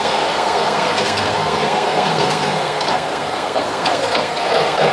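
LGB large-scale model train running along its track: a steady whirring running noise with light clicking from the wheels. Two sharp, louder clicks come near the end.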